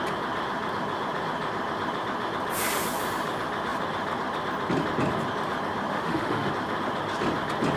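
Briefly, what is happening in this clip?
Diesel railcar standing with its engine idling steadily.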